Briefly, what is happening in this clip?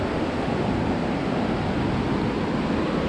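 Steady rush of water from a waterfall.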